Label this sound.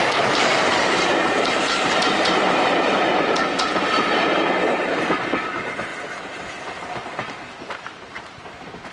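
steam train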